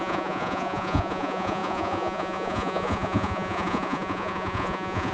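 Ichibata Electric Railway 3000-series electric train (car 3007, a former Nankai 21000-series car) running along the track, a steady rumble with a whine that slowly drops in pitch.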